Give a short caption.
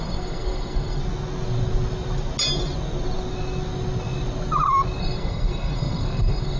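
An owl hooting.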